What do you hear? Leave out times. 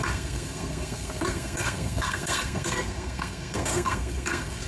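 A metal spoon stirring frozen mixed vegetables in a small pot of hot coconut oil, knocking and scraping against the pot at irregular intervals. Under it runs a steady sizzle as the ice on the frozen vegetables cooks off in the oil.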